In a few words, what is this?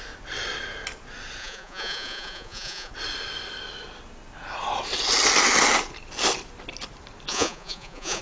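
noodle slurping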